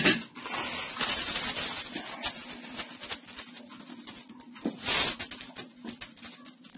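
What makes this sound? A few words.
paper and scissors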